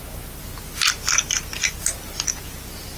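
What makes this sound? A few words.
cleaning cloth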